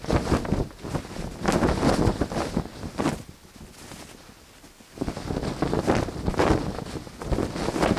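Wind gusting, with a large cloth flag flapping and snapping in irregular bursts. It starts abruptly and drops away for about a second around the middle before picking up again.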